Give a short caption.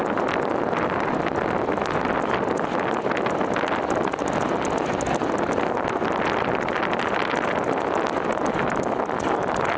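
Steady, loud rush of wind and road noise on the microphone of a moving bicycle, with the dog's trotting steps on the pavement blended in.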